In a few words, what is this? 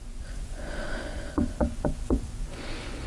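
door knock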